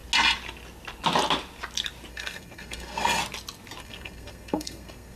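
Close-miked eating: soft chewing and a fork digging filling out of a foil-wrapped burrito, as a string of short clicks, scrapes and crinkles about a second apart.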